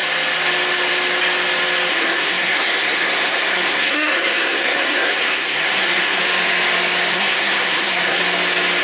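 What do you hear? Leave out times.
Festool CMS table saw module running steadily while its blade cuts rebates in MDF drawer parts, its hum shifting in tone several times during the cuts.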